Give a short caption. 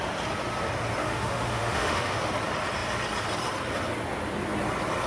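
Big-block V8 of a 1970 Chevrolet Chevelle SS running steadily as the car crawls past at walking pace.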